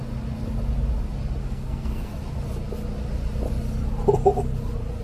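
A vehicle engine idling: a steady low hum over a low rumble.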